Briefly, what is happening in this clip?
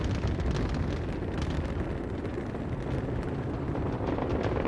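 Space Shuttle launch roar from the solid rocket boosters and main engines, heard from the ground.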